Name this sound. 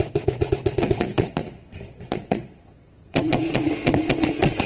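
paintball marker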